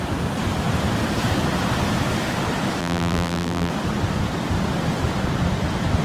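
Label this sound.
ocean waves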